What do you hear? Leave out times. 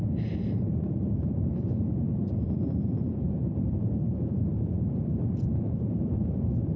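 Airliner cabin noise during the climb after takeoff: the jet engines and rushing air make a steady low rumble inside the cabin, with a few faint brief ticks.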